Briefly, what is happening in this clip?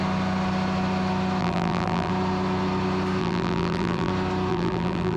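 Belt-driven Corley circle sawmill running at a steady speed, a constant machine hum with several steady tones and no change in pitch.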